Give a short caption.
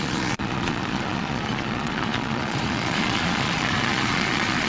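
Steady sizzle of onions, meat and strips of vegetables frying in a pot, with scattered sharp clicks and scrapes of a wooden spatula against the pot as they are stirred.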